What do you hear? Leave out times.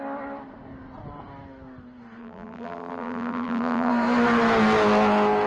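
A string of hillclimb race cars at full throttle, one after another. Each engine grows steadily louder as the car climbs toward the corner, and each pass is cut off abruptly before the next begins, about five in all.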